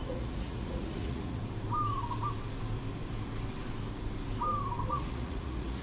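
Nature ambience: a steady high-pitched insect drone, with a short arching call repeating about every two and a half seconds over a low rumble.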